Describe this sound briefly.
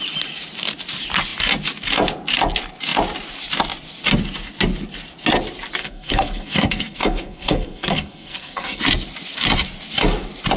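A knife chopping fresh dill and rosemary on a metal baking tray.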